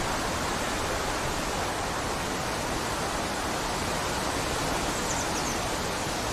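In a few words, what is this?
wind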